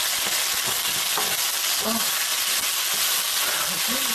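Fried rice with ground pork sizzling in a nonstick frying pan as it is stirred with a wooden spatula and chopsticks: a steady, even sizzling hiss.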